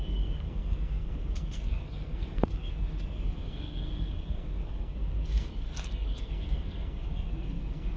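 Open-air rooftop ambience: a steady low rumble with faint high bird chirps scattered through it, and one sharp click about two and a half seconds in.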